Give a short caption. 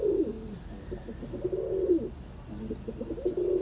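Satin pigeon cock cooing in a courtship bow-coo display.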